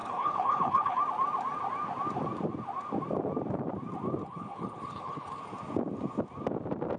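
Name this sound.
siren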